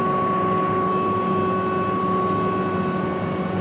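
Steady background hiss with a thin, steady whine: even room noise with no distinct event.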